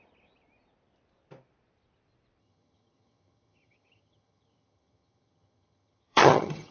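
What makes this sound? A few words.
rifle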